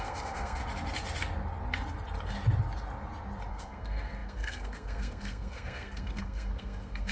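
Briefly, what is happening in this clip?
Irregular rubbing and scratching as a metal detector part is scrubbed clean of grease residue with cleaning fluid.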